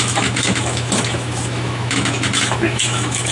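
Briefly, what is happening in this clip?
A person eating by hand: irregular chewing and small mouth clicks and smacks, picked up close. A steady low hum runs underneath.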